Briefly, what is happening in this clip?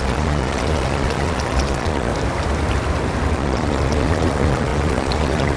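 Steady rush of a flowing river, with a low rumble of wind on the microphone.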